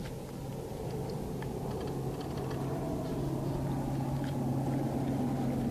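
A motor's low rumble with a steady hum, slowly getting louder and cutting off abruptly near the end.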